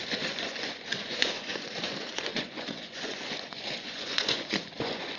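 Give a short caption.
Plastic packaging around coiled charging cables crinkling and rustling as it is handled, with scattered small clicks and crackles.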